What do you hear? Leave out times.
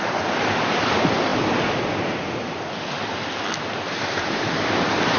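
Surf breaking on a sandy shore.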